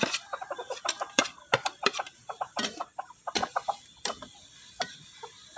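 Metal spatula clinking and scraping against a steel wok as vegetables are pushed off a plate and stirred in: an irregular run of sharp clinks, several a second.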